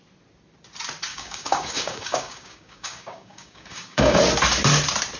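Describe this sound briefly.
A curly-coated dog playing right by the microphone, its noises mixed with knocks, rustling and handling sounds.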